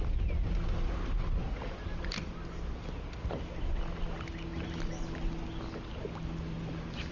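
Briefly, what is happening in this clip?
Wind rumbling on the microphone and water moving around a small fishing boat.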